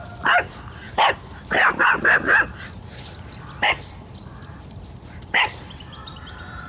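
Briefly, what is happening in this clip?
Small dog barking in short, sharp barks.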